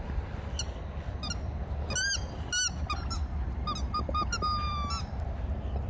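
A boxer dog chewing a squeaky rubber toy, setting off a quick string of short, high squeaks from about half a second in. The loudest two come near the middle, and it ends in one longer drawn-out squeak.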